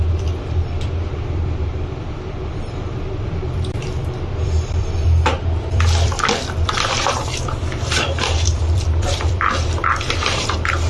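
A hand kneading and squeezing an oily chopped onion and green chilli mix in a plastic bowl: wet squelching and crackling, busier from about five seconds in, over a steady low rumble.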